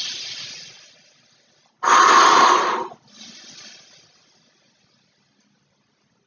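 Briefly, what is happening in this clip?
A man inflating a large latex weather balloon by mouth.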